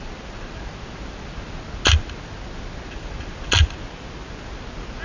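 Airsoft rifle fired in single shots: two sharp, short shots about a second and a half apart.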